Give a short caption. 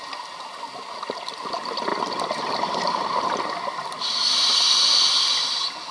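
Scuba diver breathing through a regulator underwater.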